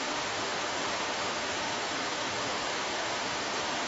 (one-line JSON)
{"title": "五峰旗瀑布, 礁溪鄉大忠村, Yilan County - Waterfalls and rivers", "date": "2016-12-07 09:35:00", "description": "Waterfalls and rivers\nZoom H2n MS+ XY", "latitude": "24.83", "longitude": "121.75", "altitude": "145", "timezone": "GMT+1"}